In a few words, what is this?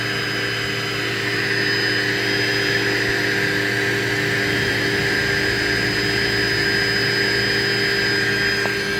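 3D printer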